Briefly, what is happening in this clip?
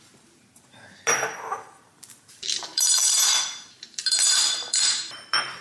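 Dishes and glasses clinking and knocking against each other and the cabinet shelves as they are moved around, a long series of separate clinks and clunks with short pauses.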